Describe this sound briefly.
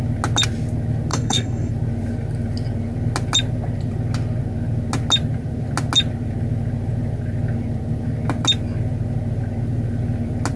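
Rear-view-mirror dashcam's buttons being pressed, each press giving a short high beep.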